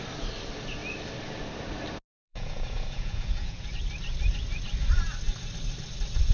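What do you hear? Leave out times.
Outdoor ambience.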